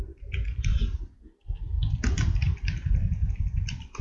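Computer keyboard being typed on: runs of quick keystrokes, with a short pause about one and a half seconds in.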